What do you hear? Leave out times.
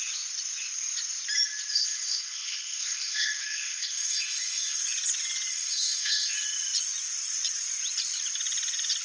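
Natural outdoor ambience.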